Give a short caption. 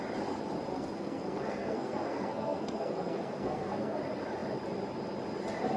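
Steady background din of a busy hawker food centre: indistinct crowd chatter over a constant mechanical hum, with a few faint clinks of cutlery.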